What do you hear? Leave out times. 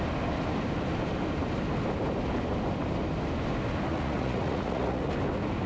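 Vehicle driving at steady speed: a constant rush of wind and tyre noise, with a faint engine hum underneath.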